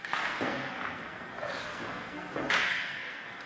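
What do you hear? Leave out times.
Ice hockey rink sounds.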